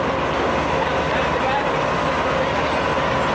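Steady rushing background noise with indistinct voices murmuring in it; no single sound stands out.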